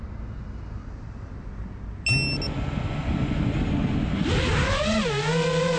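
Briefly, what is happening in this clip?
Low outdoor rumble.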